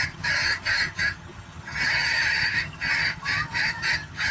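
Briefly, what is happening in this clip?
Junglefowl calling.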